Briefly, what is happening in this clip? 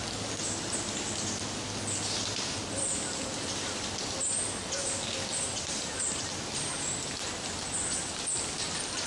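Forest ambience: a steady background hiss with many short, scattered bird chirps and clicks.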